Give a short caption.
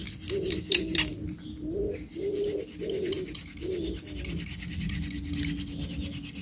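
Hand-drill fire-making.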